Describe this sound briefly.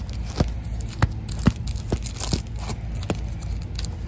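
Bagged and boarded comic books being flipped through in a cardboard box: plastic sleeves crinkling and scraping, with a run of sharp clicks as the books slap against each other, over a steady low hum.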